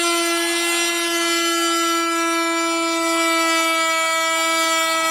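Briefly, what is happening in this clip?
Electric plunge router running at full speed with a steady high whine as its bit cuts along a plywood sheet.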